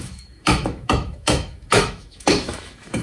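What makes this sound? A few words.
axe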